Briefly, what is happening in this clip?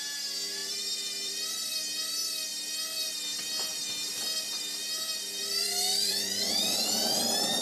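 Indesit front-loading washing machine on its spin: the motor's whine climbs sharply as the drum speeds up.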